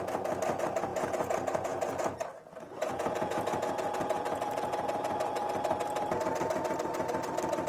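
Baby Lock domestic sewing machine stitching at a steady speed, the needle going up and down rapidly while a quilt sandwich is guided along a ruler. It stops for about half a second about two seconds in, then runs again, its motor pitch stepping up slightly near two thirds of the way through.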